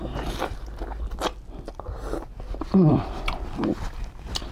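Close-up mouth sounds of biting into and chewing a boiled corn cob, with small crisp clicks of the kernels popping. A brief hum from the eater about three seconds in.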